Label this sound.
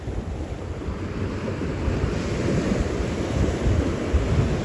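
ocean waves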